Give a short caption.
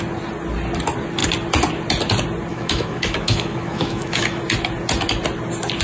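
Typing on a computer keyboard.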